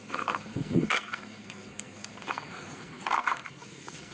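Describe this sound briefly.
Mud-coated plastic toys being picked up and dropped into a plastic crate: irregular knocks and clatter of plastic on plastic.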